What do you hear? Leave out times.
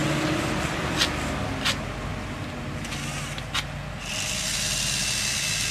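Small electric motors of a homemade RC car with a grabber claw.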